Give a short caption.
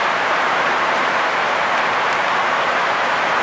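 Steady hiss of rain. A few faint clicks and rustles of paper and plastic CD sleeves being handled.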